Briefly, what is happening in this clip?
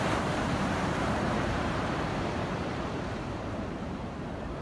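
Ocean surf breaking and washing up the beach.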